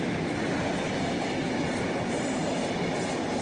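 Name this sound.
train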